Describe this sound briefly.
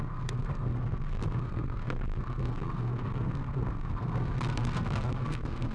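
Mountain bike riding over a gravel and dirt trail: a loud, steady rumble of wind and tyre noise on the bike camera's microphone, with frequent rattles and clicks from the bike over stones.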